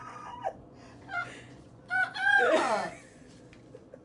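A high-pitched, excited squeal of delight, a cry that rises and then falls away, about two seconds in, after a brief held hum at the start.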